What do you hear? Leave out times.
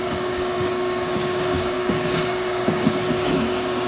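Shop vacuum running steadily as its nozzle is worked over a rusted steel trunk floor. Grit and debris are sucked up the hose in frequent small clicks and rattles.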